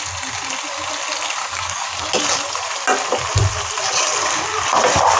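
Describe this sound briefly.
Macaroni with scrambled egg stir-frying in a steel pan, sizzling steadily, while a metal spoon stirs it and clicks and scrapes against the pan.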